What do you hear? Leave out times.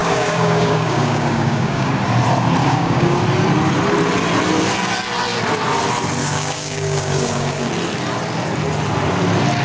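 A field of super late model stock cars racing around a short oval, their V8 engines running hard.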